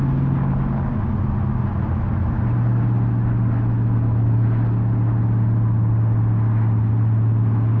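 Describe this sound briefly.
Hot-rod roadster's engine running steadily at cruising speed, heard from the outside of the open car with road and wind noise.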